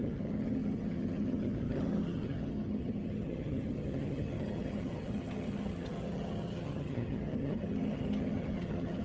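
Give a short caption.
Can-Am Renegade 800 quad's V-twin engine running at a steady pace on a stony dirt track, its pitch dipping and rising again several times as the throttle eases off and opens.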